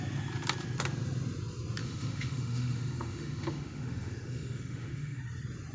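A steady low engine drone, with a few light clicks of the pressure washer trigger gun's plastic parts being handled.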